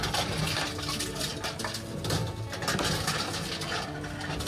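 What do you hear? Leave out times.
Reverse vending machine for drink cans running, its motor humming steadily while aluminium cans are fed in one at a time and clatter and click inside as they are taken.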